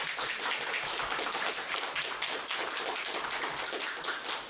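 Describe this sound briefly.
Audience applauding.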